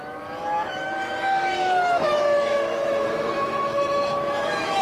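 Arrows Supertec 3.0-litre V10 Formula 1 engine at high revs, a thin high-pitched scream. Its pitch steps down about two seconds in, then holds steady as the car comes nearer and grows louder.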